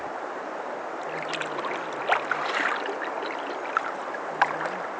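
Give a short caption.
Canoe being paddled on a river.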